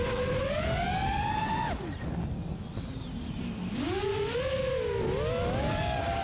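FPV quadcopter motors whining, the pitch rising with throttle, dropping away about two seconds in, then spooling back up about four seconds in with several motors' tones running close together over a low rush of noise.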